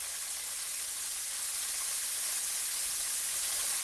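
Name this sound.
hiss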